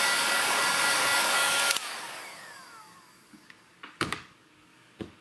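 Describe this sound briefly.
Bosch heat gun running steadily.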